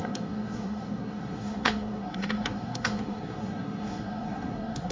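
Scattered sharp clicks of a computer mouse button and keyboard, a few at a time in small groups, over a steady low electrical hum.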